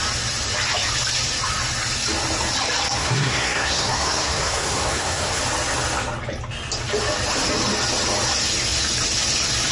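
Bathroom sink tap running with water splashing as a face is rinsed after shaving. The flow dips briefly about two-thirds of the way through, then comes back a little louder.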